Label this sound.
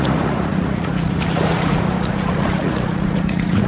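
wind and water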